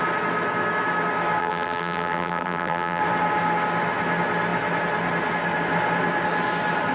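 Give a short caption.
Wood pellet mill and its pellet conveyors running: steady, loud machine noise with a constant low hum and several steady high tones.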